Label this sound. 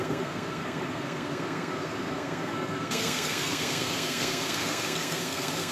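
frying food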